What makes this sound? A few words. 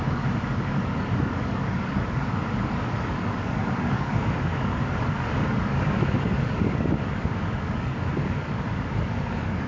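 car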